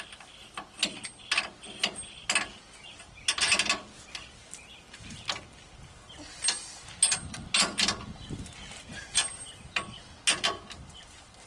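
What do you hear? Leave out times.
Hand ratchet wrench clicking in short, irregular runs as nuts are tightened on the rear suspension of a 1998 Chevy C1500 pickup.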